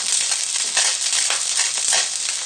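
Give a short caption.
Trout fillets frying skin-side down in a hot frying pan on high heat: a steady sizzling hiss with frequent small crackling pops as the skin crisps.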